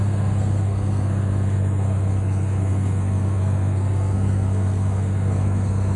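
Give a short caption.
Single-engine Cessna's piston engine and propeller running steadily, heard from inside the cockpit as a loud low hum.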